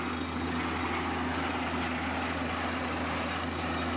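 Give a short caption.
Borewell drilling rig's engine running steadily, a constant low drone with no breaks.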